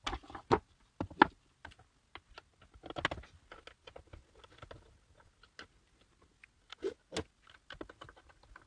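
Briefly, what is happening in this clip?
Irregular clicks, taps and knocks as plastic electric-kettle parts and a screwdriver are handled, set down and fitted together on a tabletop.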